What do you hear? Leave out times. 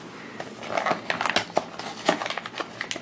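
A small cardboard blind box being opened by hand.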